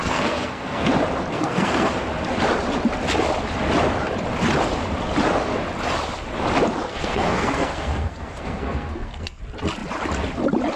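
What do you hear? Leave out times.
Kayak paddle blades dipping and pulling through shallow water: repeated splashes and drips, one stroke after another.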